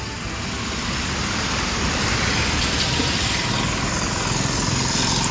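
Steady rush of road traffic and vehicle noise on a busy highway, growing slightly louder after about a second, with a few short pitched tones near the end.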